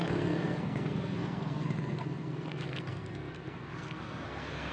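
A steady low engine hum, with a few faint crunching clicks as a dog chews a biscuit.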